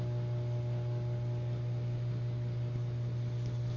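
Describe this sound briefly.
Steady low hum of running reef-aquarium equipment, with a few fainter steady higher tones over it and a few faint clicks.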